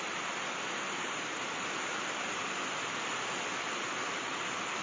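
Steady hiss of heavy rain, even and unbroken throughout.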